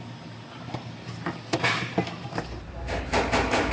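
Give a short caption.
Aerosol can spraying through an extension straw into holes in a car's rear floor rail.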